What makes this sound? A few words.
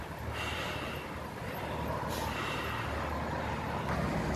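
fire engine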